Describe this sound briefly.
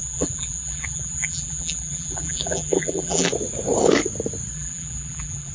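Baby macaque chewing and biting into soft yellow fruit: scattered small wet clicks and smacks.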